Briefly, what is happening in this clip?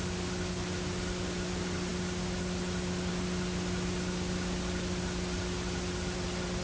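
Steady electrical hum with a constant hiss and no game sounds: the noise floor of a VHS tape played back for transfer.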